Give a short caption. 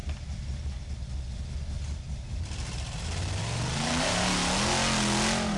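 Off-road rig's engine running at low revs as it climbs.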